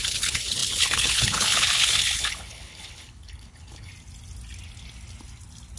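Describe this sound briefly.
Water sputtering and gurgling out of a clogged PVC AC condensate drain line as the slime clog clears.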